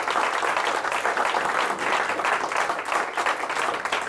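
A small audience applauding, many hands clapping steadily at the end of a talk.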